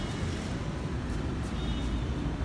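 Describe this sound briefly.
Steady background traffic noise: a continuous low rumble of passing vehicles with no clear single event.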